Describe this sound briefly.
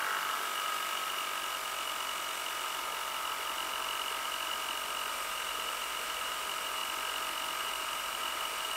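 50-year-old Johnson 2 HP Seahorse two-stroke outboard running steadily at cruising throttle, a steady high-pitched whine.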